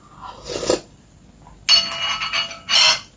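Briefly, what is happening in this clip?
A sip of soup from a spoon.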